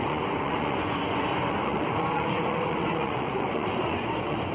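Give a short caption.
Cabin noise of a Scania K280 city bus under way, heard from inside: the Scania DC09 five-cylinder diesel and drivetrain running steadily, mixed with road noise.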